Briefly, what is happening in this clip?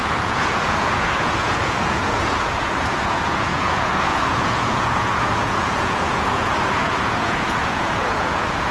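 Boeing 747-400 taxiing on its four turbofan engines at low thrust: a steady jet whine and rumble.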